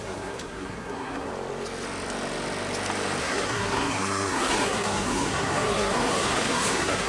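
Boat motor running steadily. Over it, water splashing grows louder from about halfway through as a king salmon thrashes at the surface and is scooped into a landing net, with one sharper splash near the middle.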